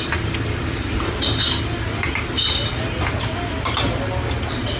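Eating utensils clinking against plates and dishes at a meal table: a scattering of light, irregular clinks over a steady low hum.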